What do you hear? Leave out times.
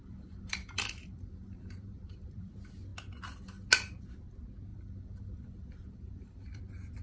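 Plastic blush compact being opened and its blush scraped out with a small tool over a glass bowl: a few sharp clicks and taps with faint scraping between them.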